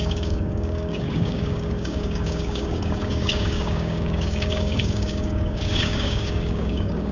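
Water trickling and lapping at a boat's hull over a steady machine hum, with a few brief splashy hisses.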